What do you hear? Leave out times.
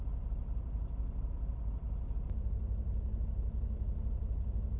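Heavy truck's diesel engine idling steadily in the cab while the air compressor builds brake-system pressure.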